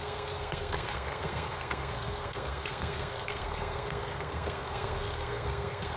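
Small scattered clicks and taps of a hand tool and plastic parts as screws are worked out of an outboard motor's timing-wheel cover and optical sensor assembly, one sharper click about two and a half seconds in, over a steady background hiss and faint hum.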